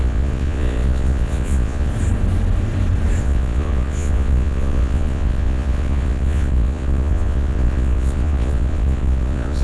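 A steady, loud low rumble with faint voices in it.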